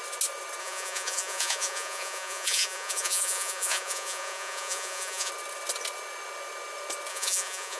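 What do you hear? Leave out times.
Irregular clicks, taps and knocks from handling things while cleaning out dog kennels.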